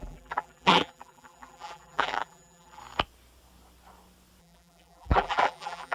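Farts recorded on an old cassette tape, played back: short, uneven bursts with gaps between them, then a quick run of several near the end, over a steady low playback hum.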